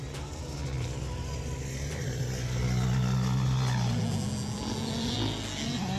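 Motocross dirt bike engine running hard on the track, its pitch rising and falling as the rider works the throttle, loudest around the middle.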